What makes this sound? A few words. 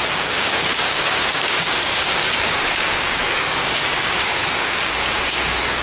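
rain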